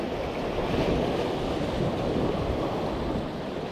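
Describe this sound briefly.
Waves washing in.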